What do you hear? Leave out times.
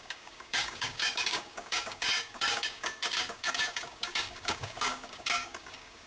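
Metal hand tool clinking and knocking against the aluminium finned heat sink of an industrial soft starter as its fasteners are undone: a run of irregular sharp clicks and clanks.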